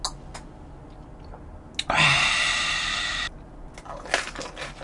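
A man's loud, breathy exhale, lasting about a second and a half, after downing a shot of liquor. Then the crunch and chewing of a raw napa-cabbage wrap in the mouth, with a few small clicks.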